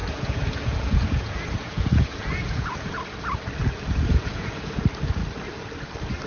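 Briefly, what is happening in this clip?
Shallow lake water lapping and trickling among rocks, with irregular gusts of wind rumbling on the microphone.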